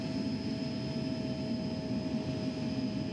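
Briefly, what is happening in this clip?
Taxiing aircraft turbine engines. First a Pilatus PC-12 single-engine turboprop runs close by with its propeller turning, a loud steady noise.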